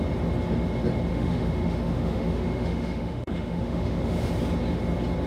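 A steady, even mechanical hum, such as a running motor or fan, with a faint constant high tone above it.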